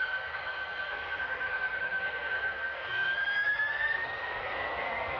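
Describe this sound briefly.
Boeing 767 jet engines spooling up to takeoff power.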